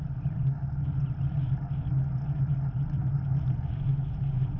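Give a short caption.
Motor vehicle engine running at a steady speed, with road and wind rumble on a mounted camera.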